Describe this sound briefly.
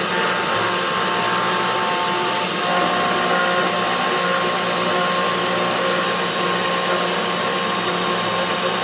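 Desktop CNC router (3018 Pro Max) engraving a 2 mm acrylic plate with a 30-degree V-bit under water: the spindle motor runs steadily with a constant whine.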